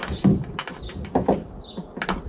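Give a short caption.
Irregular knocks and clicks of hard plastic parts being handled: the flush pump cap and its wiring worked by hand inside a Thetford C402 cassette toilet.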